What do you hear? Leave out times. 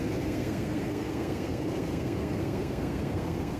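Steady low rumble of wind on the microphone over the wash of sea surf, as a rainstorm blows in.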